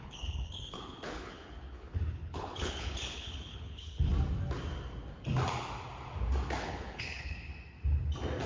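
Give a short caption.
A squash rally.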